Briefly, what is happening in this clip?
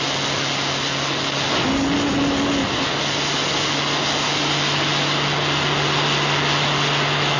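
3D-printed ceramic vortex rocket engine firing on propane and oxygen.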